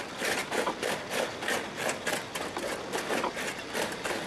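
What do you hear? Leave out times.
Irregular rustling and crackling of dry straw and cardboard, with many small clicks and taps, some louder than the rest.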